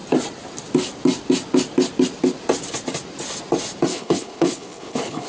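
Round ink blending tool dabbing ink onto the edges of a paper card: a run of quick soft taps, several a second, that thins out near the end.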